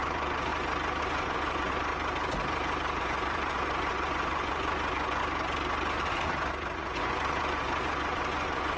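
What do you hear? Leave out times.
Small motor of a homemade toy tractor running under load.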